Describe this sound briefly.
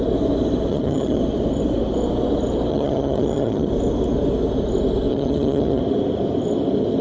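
Desert ambience: a steady low rushing noise under a constant high drone of crickets, with scattered short high chirps.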